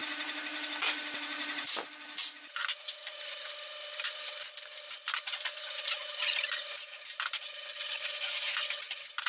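Hand tool rubbing and scraping on wood, irregular and gritty, with a few sharp knocks about one and a half seconds in.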